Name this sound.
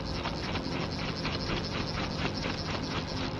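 fly reel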